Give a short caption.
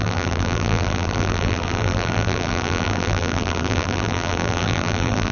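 A city bus's diesel engine running as it passes close by on wet pavement.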